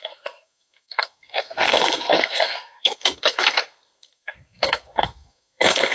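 Crinkling and crunching as a bag of compost starter is handled and emptied into a compost tumbler, in irregular bursts that are thickest about one and a half to two and a half seconds in.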